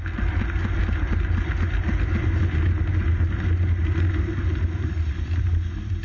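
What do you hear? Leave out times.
Wind buffeting and road rumble picked up by a GoPro Hero 2 mounted on the seat post of a moving bicycle.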